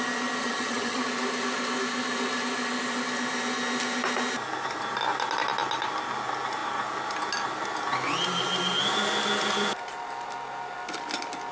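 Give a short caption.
Stand mixer motor running with a steady hum.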